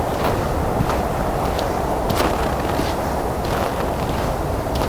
in the night. steps on the stoney footway
a rehearsal of a traditional brass ensemble recorded thru a window outside in the cold winter
soundmap nrw - social ambiences and topographic field recordings
hellweg, bretenbachgelände